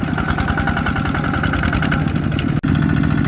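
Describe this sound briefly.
Single-cylinder diesel engines of two-wheel tractors (power tillers) chugging steadily as they drive across a rice field.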